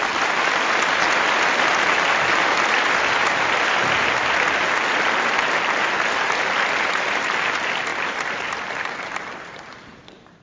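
Applause from a crowd: dense, steady clapping that fades out over the last couple of seconds.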